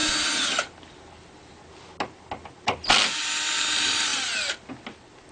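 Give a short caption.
Power screwdriver backing out the screws on the back cover of a DLP rear-projection TV.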